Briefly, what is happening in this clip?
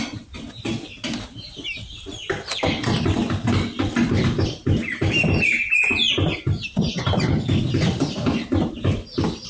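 Young White Leghorn chickens calling.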